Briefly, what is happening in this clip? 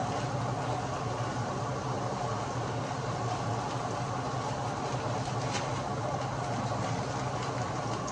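Steady sizzling of mixed vegetables frying in a pan, over a low constant hum.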